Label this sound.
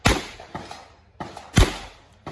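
revolver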